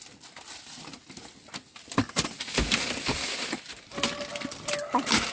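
Plastic bags rustling and crinkling in a woven bamboo basket as they are handled, with scattered clicks and one sharp knock near the end.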